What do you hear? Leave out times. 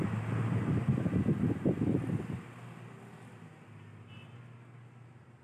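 Black & Decker electric stand fan running after a capacitor replacement: motor hum and rushing air.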